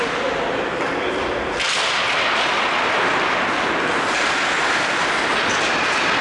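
Ice hockey play in a rink: a steady loud scraping hiss of skates on the ice, with a sharp hit, such as a stick or puck strike, about one and a half seconds in, after which the noise grows a little louder.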